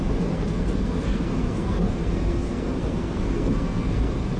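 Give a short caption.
Alstom R151 metro train running between stations, heard from inside the passenger car: a steady rumble, with a few faint clicks.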